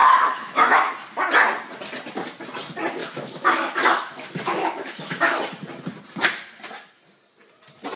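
Small dog barking repeatedly, about a dozen barks in quick succession that stop about a second before the end.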